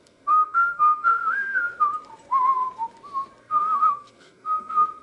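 A person whistling a short, wandering tune: a string of clear single notes stepping up and down, some with a small warble.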